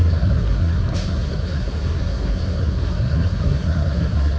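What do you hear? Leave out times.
Scania N94UD double-decker bus on the move, heard from inside: its diesel engine and the road noise make a steady low rumble.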